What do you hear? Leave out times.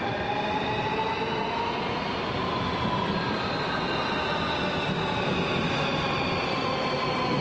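Electric multiple-unit train (a Lastochka, Siemens Desiro RUS) pulling out of the station.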